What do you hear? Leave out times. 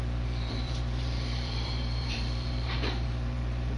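Steady low electrical hum on the interview-room recording.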